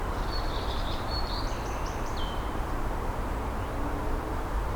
Soundscapes > Nature
AMBForst Birds and distant highway sounds from a field at the Ekebacken nature reserve, Lyckeby, Sweden
Recorded 14:27 02/06/25 Afternoon in this leafy nature reserve with a light breeze. It’s in between urban areas so there’s a constant sound from traffic far away. However in the field there’s trees rustling, and birds such as warblers, redstarts, jackdaws, blue tits and at the end a blackbird. Zoom H5 recorder, track length cut otherwise unedited.
Forest, Birds, Field, Blue, Wind, Redstart, Karlskrona, Sweden, Blackbird, Jackdaw, Traffic, Crow, Highway, Reserve, Afternoon, Distant, Field-Recording, Warbler, Lyckeby, Tit, Light